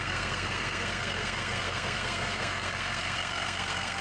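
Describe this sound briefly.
Ford 6.0-litre Power Stroke V8 turbodiesel idling steadily.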